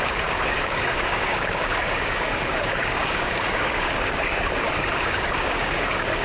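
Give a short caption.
Water splashing steadily from a tiered garden fountain into its basin, an even unbroken trickling rush.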